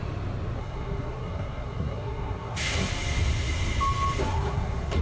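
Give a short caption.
Inside a Tobu 9050-series commuter car at a station stop.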